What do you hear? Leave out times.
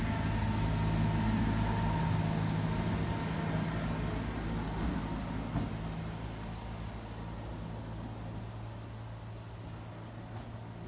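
Class 139 lightweight railcar pulling away.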